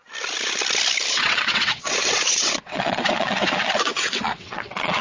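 Hand saw cutting through a wooden block, rasping in stretches that break off briefly a few times.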